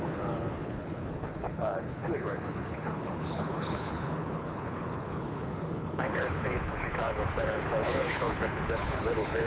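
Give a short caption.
Air traffic control radio voices, muffled and unintelligible, over a steady low hum.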